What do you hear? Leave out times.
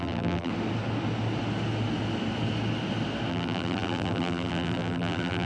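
Steady hum and noise of an electric commuter train standing at a station platform with its doors open, a constant low drone running under the platform noise.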